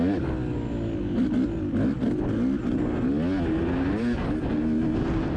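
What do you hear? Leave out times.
Dirt bike engine being ridden hard on a motocross track, its pitch climbing and dropping over and over as the throttle is opened and rolled off through corners and jumps.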